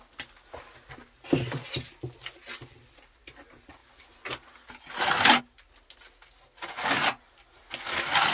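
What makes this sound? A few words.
plastering trowel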